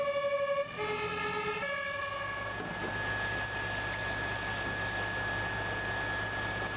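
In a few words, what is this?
siren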